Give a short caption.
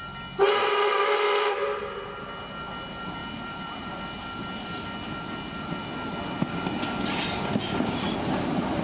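Level crossing warning bell ringing steadily.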